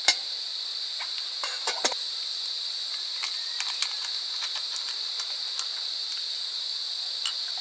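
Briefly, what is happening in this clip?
Steady high-pitched chorus of insects, with scattered light clicks and taps over it.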